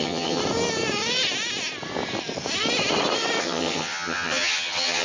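HPI Savage nitro RC monster truck's small two-stroke glow engine running at high revs, its pitch rising and falling again and again as the throttle is worked.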